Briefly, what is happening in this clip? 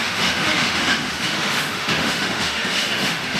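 Freight train of tank wagons passing close by.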